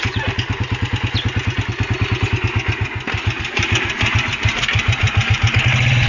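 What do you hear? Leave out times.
Motorcycle engine of a tricycle (motorcycle with sidecar) running with an even, fast pulsing beat, growing louder as it pulls up close.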